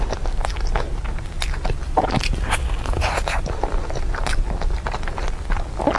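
Close-miked eating of a cream puff: soft bites and wet chewing of choux pastry and whipped cream, with many small irregular mouth clicks, over a steady low hum.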